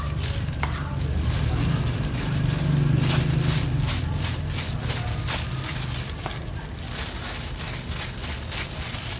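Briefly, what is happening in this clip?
Disposable plastic gloves crinkling and a dye brush scratching as thick black hair dye is worked into curly goat-hair doll hair: irregular rustles and scrapes throughout, over a low hum that comes and goes.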